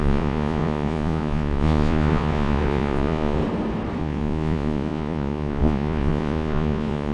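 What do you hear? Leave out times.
Strong wind buffeting the microphone in a steady low rumble, with a faint steady hum beneath it.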